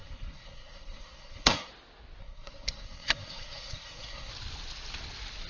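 Wind buffeting the camera's microphone as someone walks over stream boulders, with a sharp knock about one and a half seconds in and two lighter clicks about a second later.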